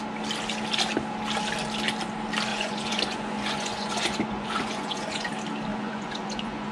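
Resin 3D-printed part being swished and rinsed in a cup of alcohol: light, irregular splashing and dripping of liquid over a steady faint hum.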